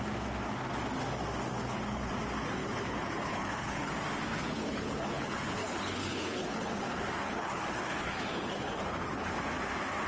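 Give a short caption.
Highway traffic: diesel buses and trucks driving past, with continuous engine noise and tyre noise on the road.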